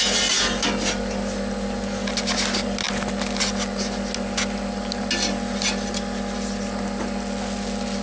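Stainless steel clanks and scrapes: a metal lid and a long stainless spoon knocking against a keg mash tun as a wort sample is scooped from the mash, with the loudest clanks at the start and about three seconds in. A steady low hum runs underneath.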